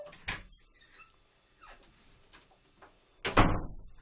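Wooden interior door being opened and shut: a latch click near the start, a few fainter knocks, then the door closing with a loud thump about three and a half seconds in.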